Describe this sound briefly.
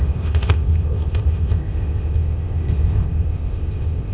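Car engine idling, a steady low rumble heard from inside the cabin, with a few faint clicks.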